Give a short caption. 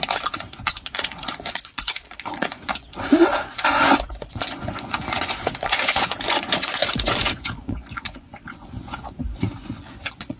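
Crinkling and rustling of the foil wrapper on an ice-cream cone as it is handled and peeled back, along with mouth sounds of licking and eating the ice cream. The crackling comes in stretches.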